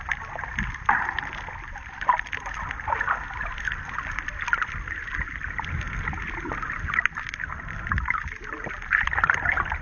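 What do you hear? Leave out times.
Muffled water sloshing and gurgling around a GoPro Session camera held just under the surface.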